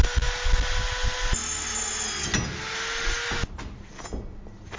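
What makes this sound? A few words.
electric drill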